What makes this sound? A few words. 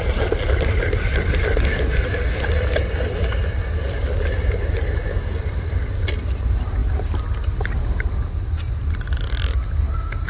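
outdoor ambience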